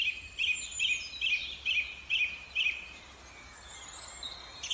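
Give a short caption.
Several small songbirds chirping and singing in short, scattered phrases.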